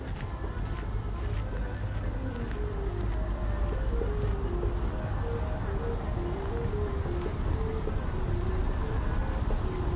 Voorhout, Centrum, Nederland - The Hague Sculpture 2012
The Hague Sculpture 2012 Lange Voorhout. Part of the 'Rainbow Nation' exhibition.
Some technical glitch forced me to do an unfortunate edit somewhere in the middle. But I like the atmosphere so much that I submit it anyway.
The Hague Center, The Netherlands, 22 July 2012